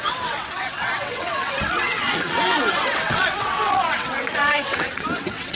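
Several voices of players and spectators shouting and calling out over one another during a soccer match, with one dull low thump about one and a half seconds in.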